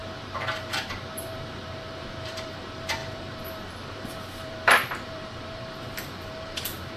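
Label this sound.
cordless drill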